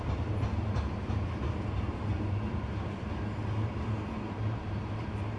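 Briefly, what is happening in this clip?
A BNSF coal train's hopper cars rolling past with a steady rumble, steel wheels clicking over the rail joints.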